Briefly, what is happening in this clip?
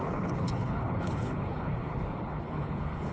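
Jet engines of a Boeing 737 airliner as it rolls fast along the runway.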